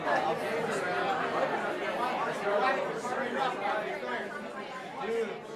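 Many people talking at once: a steady crowd chatter in a large room, with no single voice standing out.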